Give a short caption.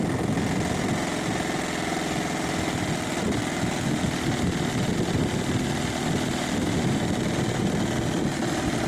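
Thunder Tiger 52 four-stroke glow (nitro) engine on a radio-controlled model plane, running steadily.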